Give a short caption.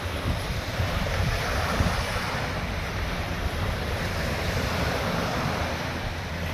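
Wind buffeting the microphone with a gusty low rumble, over the steady wash of small waves breaking on the bay shore.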